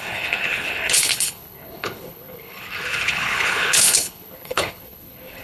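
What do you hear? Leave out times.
Steel ball bearings rolling down oil-coated metal channels as the rack is tilted.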